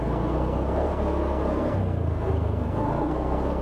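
Motorcycle engine running while riding, heard close up as a steady low drone.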